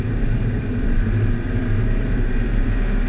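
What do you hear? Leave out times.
2013 Scion FR-S's flat-four engine running hard at track speed, heard from inside the cabin.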